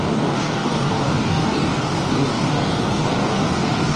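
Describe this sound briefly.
Steady rush of wind on the microphone and water along the hull of a moving passenger boat, over the low steady hum of its engine.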